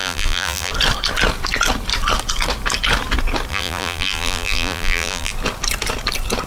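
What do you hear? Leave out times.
Close-up chewing of crisp snake fruit (salak) flesh: a dense, unbroken run of small crisp crunches.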